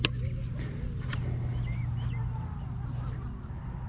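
Handling noise from a handheld camera being lifted off the grass: two sharp knocks right at the start and another about a second later, over a steady low rumble, with a few faint high chirps.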